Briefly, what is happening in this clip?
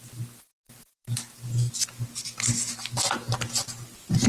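A sheet of paper being folded in half by hand: scattered light rustles and taps.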